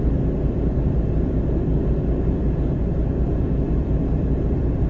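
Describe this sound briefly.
Semi-trailer truck's diesel engine running steadily, a low even rumble.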